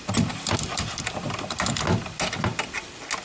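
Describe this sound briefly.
Scattered small metallic clicks and scrapes as fingers work a coil tension spring off its hook inside a cassette deck mechanism.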